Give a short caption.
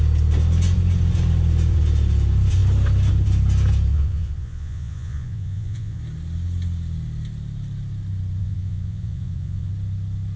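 Jeep Wrangler engine, said to be freshly rebuilt, heard from inside the cab while driving; its pitch rises and falls several times as it accelerates and eases off.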